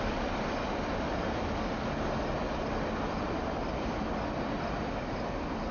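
Double-stack container freight train rolling past: a steady rumble and clatter of steel wheels on rail from the well cars, getting slowly quieter.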